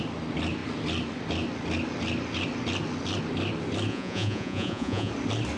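John Deere pulling tractor's diesel engine idling at the start line, with a steady pulsing beat about two and a half times a second.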